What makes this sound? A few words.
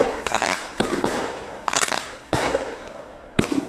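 fireworks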